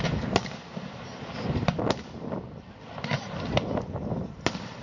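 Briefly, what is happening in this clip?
Fireworks display: an irregular series of bangs and crackles from shells bursting, some sharp reports standing out above the rest.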